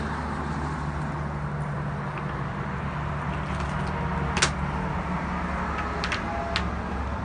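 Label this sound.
engine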